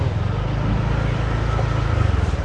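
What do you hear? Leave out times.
A motor vehicle engine running steadily with a low pulse.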